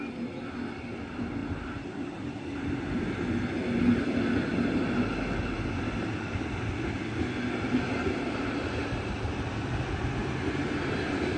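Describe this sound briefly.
Two double-deck regional-express trains pulling out side by side, with the rumble of wheels on rails and a steady hum.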